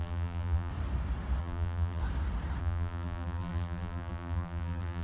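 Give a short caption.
Freight train of tank wagons passing on a far track, a steady low rumble.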